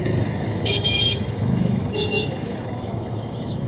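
Street traffic noise with a vehicle horn honking briefly twice, about a second in and again about two seconds in.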